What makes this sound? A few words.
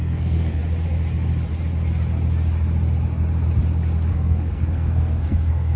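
motorboat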